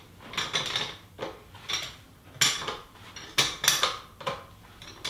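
Pliers clicking and clinking on a water pump's priming plug as it is tightened back in, about a dozen sharp metallic clicks at an uneven pace.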